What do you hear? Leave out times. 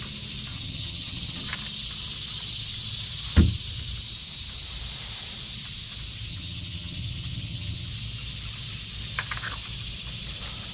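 Steady high-pitched outdoor background hiss with a low hum beneath, and a few light taps and knocks from handling at the drilled hole.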